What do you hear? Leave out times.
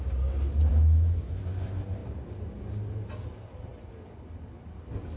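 Toden Arakawa Line 7000-class tram with nose-suspended traction motors, heard from inside while running: a deep rumble from its motors and gears, with a faint rising whine early on as it picks up speed.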